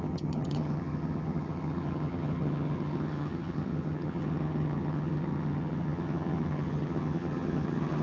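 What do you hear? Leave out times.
Porsche Cayman GT4's naturally aspirated flat-six running steadily at light load on a slow downhill drive, heard from inside the car over road and tyre noise.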